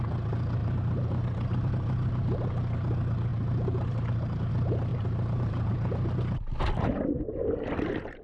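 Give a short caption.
A Yamaha outboard motor running steadily at low revs.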